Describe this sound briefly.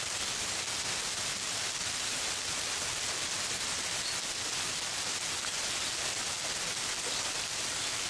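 Steady rain falling on a garden pond and the surrounding foliage, an even hiss.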